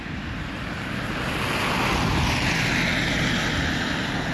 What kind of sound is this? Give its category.
Soundscapes > Urban